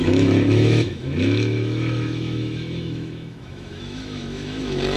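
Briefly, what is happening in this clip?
Off-road desert race trucks passing at speed, engines revving hard.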